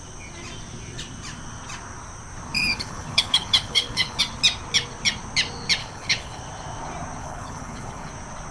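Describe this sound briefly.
Marsh ambience: a steady high insect drone.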